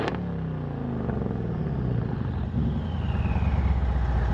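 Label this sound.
car exhaust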